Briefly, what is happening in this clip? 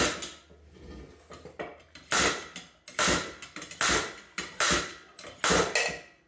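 Slide hammer bolted to a car's wheel hub by the lug nuts.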